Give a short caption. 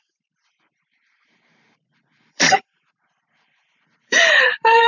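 A woman laughing in two short bursts.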